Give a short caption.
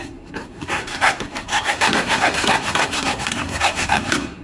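Small hand saw cutting through a rivet on a thin aluminium pot's handle.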